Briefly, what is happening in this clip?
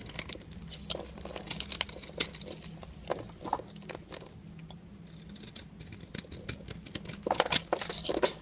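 Knife blade carving and shaving a dry, crumbly bar of soap: irregular crunchy scraping and crumbling as flakes break away.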